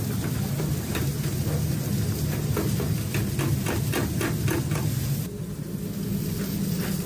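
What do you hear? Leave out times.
Steady low machine hum of a commercial kitchen.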